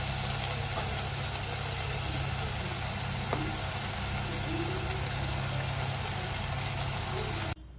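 Tomatoes and onions frying in an enamel pot on an electric cooktop: a steady sizzle over a low, even hum. It starts abruptly and cuts off suddenly just before the end.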